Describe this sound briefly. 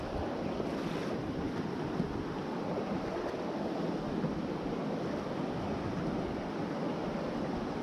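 Small rocky trout stream rushing steadily over rocks and little cascades, heard close at hand as an even wash of water noise.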